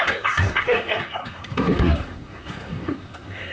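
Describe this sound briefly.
Dull thumps and scuffling of people falling and scrambling on a carpeted floor after a failed partner yoga pose.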